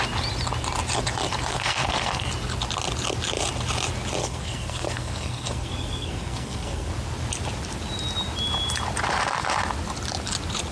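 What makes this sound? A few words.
raccoon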